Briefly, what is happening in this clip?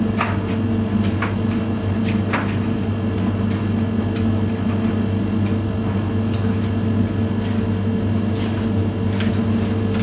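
Siemens iQ700 front-loading washing machine running: a steady motor hum as the drum turns, with irregular knocks and clicks from the laundry tumbling inside the drum.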